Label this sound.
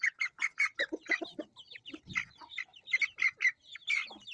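chicken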